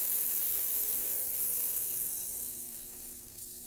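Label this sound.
exhale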